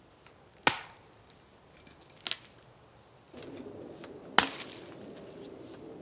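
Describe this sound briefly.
Axe chopping into a fallen pine branch.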